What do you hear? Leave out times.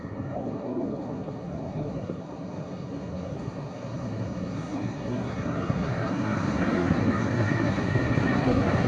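Tram passing close by, with the noise of its wheels on the rails and its running gear.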